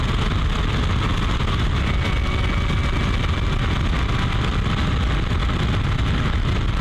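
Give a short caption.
Onboard sound of a 1984 Royale S2 sports racer's engine at full throttle, climbing in pitch again and again as it pulls through the gears.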